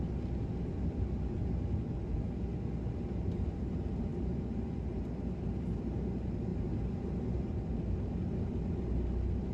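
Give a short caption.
Car driving on wet streets, heard from inside the cabin: a steady low rumble of engine and tyre noise.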